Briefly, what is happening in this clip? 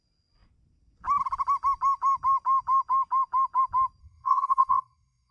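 Zebra dove (perkutut) cooing.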